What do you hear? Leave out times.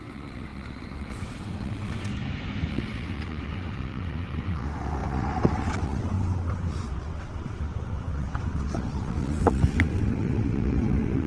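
A motor vehicle's engine running with a steady low hum over traffic noise, slowly growing louder.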